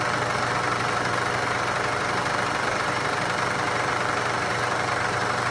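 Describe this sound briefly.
Milling machine cutting aluminium: the spindle runs steadily as a face mill takes a pass across the block.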